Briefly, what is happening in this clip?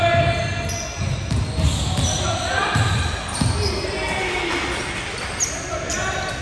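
Basketball bouncing on a hardwood court, with repeated short thuds that echo in a large gym hall. Players' voices talk and call out over it.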